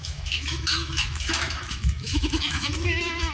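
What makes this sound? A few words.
goat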